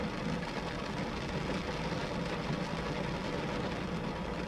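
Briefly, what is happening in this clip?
Steady rain falling on glass, an even hiss of drops with a few single louder taps standing out now and then.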